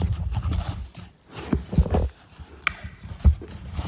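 Handling noise: irregular knocks and rustles as a pair of black suede high-heeled pumps is handled and set back into a cardboard shoe box, with one sharp knock near the end.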